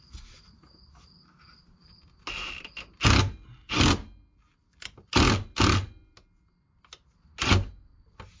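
Cordless impact wrench fired in about five short bursts, a few seconds apart, snugging the bolts of a driveshaft centre support bearing bracket.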